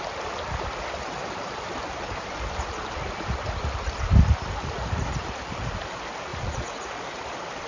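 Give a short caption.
Shallow stream running over limestone pebbles and rocks, a steady rushing and gurgling.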